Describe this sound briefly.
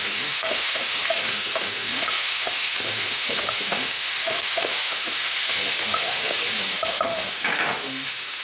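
Tomatoes, shallots and sliced sausage boiling down in a pot: a steady bubbling hiss that turns toward a frying sizzle as the water cooks off.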